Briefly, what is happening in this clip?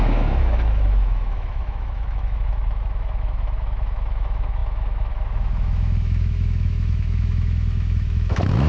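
Adventure motorcycle engine running at a low idle, with about five short throttle blips whose revs rise and fall back as the bike is pivoted around on its clutch and throttle in an elephant turn.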